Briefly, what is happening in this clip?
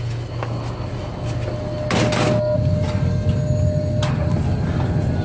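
Several sharp knocks and clatters over a low, steady drone.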